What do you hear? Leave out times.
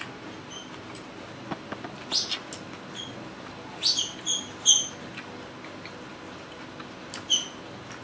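Metal spoon and fork clinking and scraping against a plate while food is mixed.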